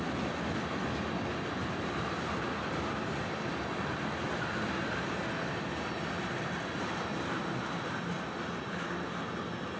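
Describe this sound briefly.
Freight train of tank cars rolling past, steel wheels clattering steadily over the rail joints.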